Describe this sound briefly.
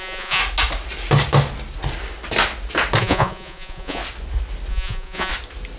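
Irregular clicks, knocks and handling noise as a steel threaded rod and a wall clamp are fitted around a metal vent pipe, with a low rumble underneath.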